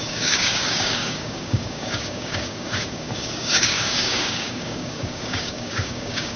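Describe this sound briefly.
Rubber spatula cutting and folding crumbly cookie dough of flour, almond flour and creamed butter in a glass bowl, working in the dry flour. There are soft scraping strokes, two longer scrapes, and light taps of the spatula against the glass.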